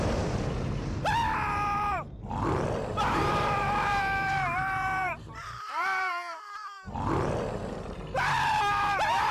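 A loud, dense rumble with high wailing cries over it. The cries fall away at the end of each one, break off briefly about one and a half and five and a half seconds in, and return several times.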